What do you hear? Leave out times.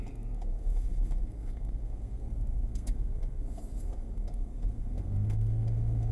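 Car cabin noise while driving: a steady low rumble of road and engine, with a few faint scattered clicks.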